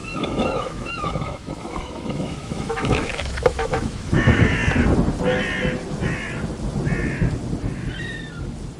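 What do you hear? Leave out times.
Birds calling over a steady, rumbling background noise.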